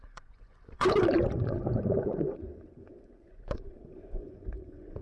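Waterproof action camera dipping under the sea surface with a sudden loud splash about a second in, then muffled underwater water noise. A single sharp click comes near the end.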